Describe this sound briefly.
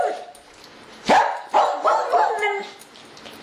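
A dog barking and yipping.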